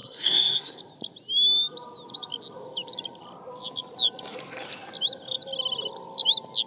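A songbird chirping over and over: high whistled notes, quick up-and-down sweeps and short rapid trills, in a repeating pattern.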